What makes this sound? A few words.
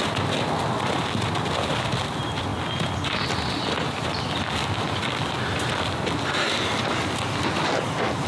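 footsteps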